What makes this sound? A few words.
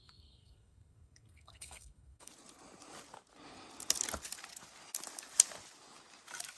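footsteps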